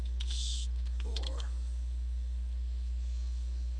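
Typing on a computer keyboard: a few quick key clicks in the first second or so, over a steady low electrical hum. A brief mumbled word comes about one and a half seconds in.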